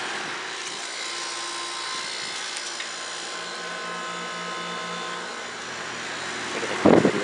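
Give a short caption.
Goodman GSZ14 two-ton heat pump with a rotary compressor running in cool mode.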